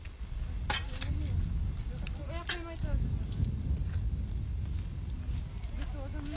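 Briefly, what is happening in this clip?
People's voices over a steady low rumble, with a couple of sharp clicks.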